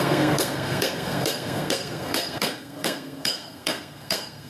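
Hammer blows on a metal chisel set against the lead terminal post of an old car battery, about two strikes a second in an even rhythm, each with a short metallic ring.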